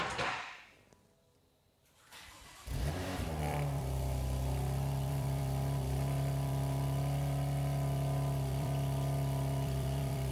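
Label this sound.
car engine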